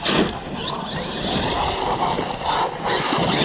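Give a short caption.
Traxxas X-Maxx RC monster truck running over rough, rocky dirt: drivetrain noise and tires on gravel, with scattered knocks as it hits rocks and a couple of short lulls.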